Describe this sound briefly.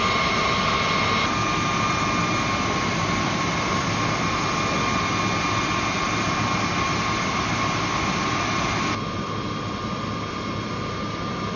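Steady jet-turbine whine: a high whistling tone over a rushing hiss, its level stepping up or down abruptly a few times.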